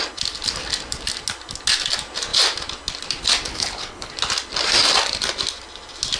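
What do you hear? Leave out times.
Foil wrapper of a pack of trading cards crinkling and tearing as it is opened by hand, in irregular short rustles.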